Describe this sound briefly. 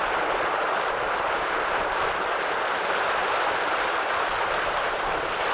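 Small waves breaking and washing up a sandy beach: a steady rushing hiss of surf with no single crash standing out.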